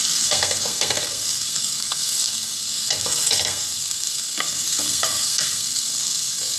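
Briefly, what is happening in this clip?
Diced raw chicken breast frying with onion in olive oil in a pan, a steady sizzle, with a spatula stirring and tapping against the pan at irregular intervals.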